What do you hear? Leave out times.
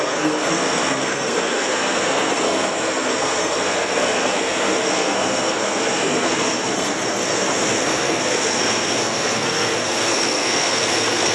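Lockheed C-130 Hercules with its four turboprop engines running as it taxis: a loud, steady propeller drone under a thin high whine.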